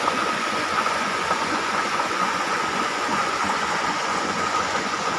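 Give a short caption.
A small forest stream running and splashing over rocks in little cascades, a steady rushing water sound, with a faint steady thin tone underneath.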